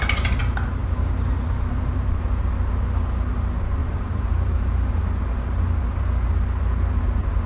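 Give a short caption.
A steady low background rumble.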